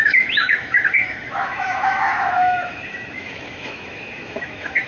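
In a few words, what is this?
parrot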